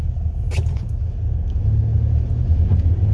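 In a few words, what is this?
car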